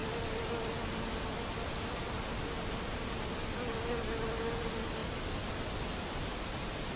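A flying insect buzzing close by, a steady hum that wavers slightly in pitch and fades away about four and a half seconds in, over a constant outdoor hiss. A high, thin buzz starts about five seconds in and stops shortly before the end.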